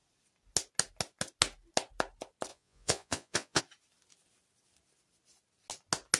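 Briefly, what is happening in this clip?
Hands handling a plastic fashion doll and its fabric dress.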